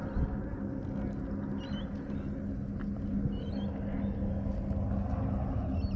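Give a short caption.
Steady low hum of a boat engine running, over a low rumbling noise of water and air.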